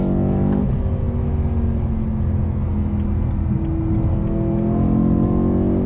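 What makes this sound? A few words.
car engine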